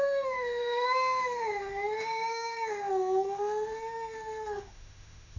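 A domestic cat giving one long yowl, rising quickly at the start, then held with a slight waver in pitch before stopping about four and a half seconds in.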